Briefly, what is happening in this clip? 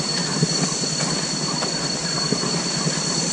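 Steady high-pitched insect chorus of the tropical forest, one constant shrill tone with a buzzing hiss above it, and a few soft footsteps on the path.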